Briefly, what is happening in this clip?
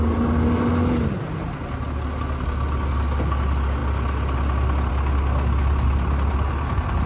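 A 2003 International school bus's DT466 straight-six diesel running as the bus pulls up and stops.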